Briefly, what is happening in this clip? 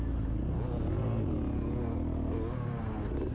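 Dirt bike engine being ridden hard, the throttle opening and closing so its pitch rises and falls again and again.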